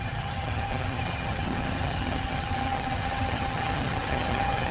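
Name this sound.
diesel locomotive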